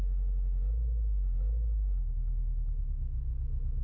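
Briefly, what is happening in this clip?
A 2021 Subaru WRX STI's turbocharged 2.5-litre flat-four boxer engine idling through its stock quad-tip exhaust, a steady deep rumble.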